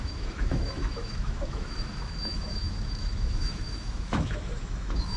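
Steady low rumble and hiss from a small aluminium boat drifting on the river, with a faint steady high whine and one sharp knock about four and a half seconds in.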